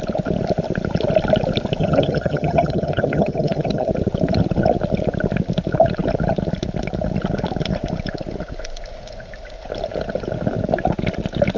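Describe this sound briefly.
Sea water heard through a camera held just under the surface.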